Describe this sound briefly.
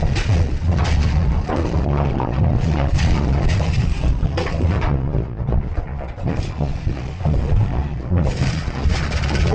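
Continuous clatter and knocking inside an aluminium stock trailer as packed cattle shift about and bump the floor and walls, with a rattle paddle rattling over them. A steady low rumble runs underneath.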